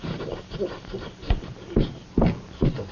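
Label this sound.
knocks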